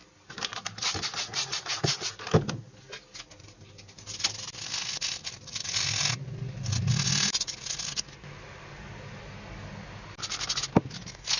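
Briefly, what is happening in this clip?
Hand sanding of a bicycle bell's grey-coated metal dome: bursts of scratchy rubbing strokes, coming in groups with pauses between.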